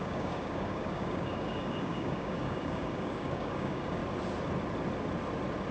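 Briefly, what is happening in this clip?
Inside an articulated diesel transit bus under way: steady engine and road rumble from its Detroit Diesel Series 50 engine and Allison automatic transmission.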